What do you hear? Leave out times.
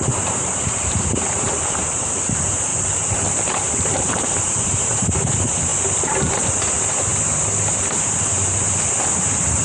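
A steady high-pitched insect chorus over the rolling of a gravel bike's tyres on a dirt trail.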